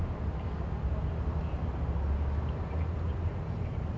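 Steady low rumble of idling vehicle engines, a little louder in the middle.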